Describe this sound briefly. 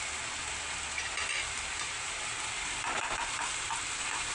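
Pork giniling with diced potatoes and bell peppers sizzling steadily in a frying pan, with scattered sharp pops and clicks.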